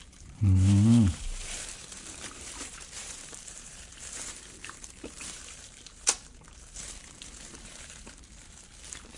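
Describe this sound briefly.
Close-miked eating: a person chewing glazed yangnyeom fried chicken with rice, with the crinkle of a plastic disposable glove handling the piece.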